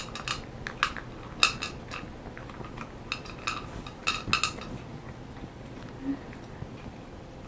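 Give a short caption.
Toy poodle eating from its bowl.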